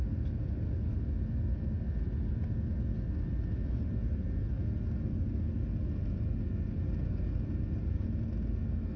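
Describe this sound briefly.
Boeing 737's jet engines at takeoff thrust, heard from inside the cabin: a steady, loud roar with a deep rumble and steady whining tones over it, through the takeoff roll and into the climb after liftoff.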